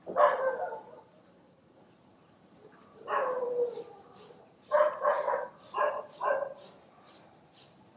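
A dog barking: one bark, a longer one a few seconds later, then a quick run of four or five barks.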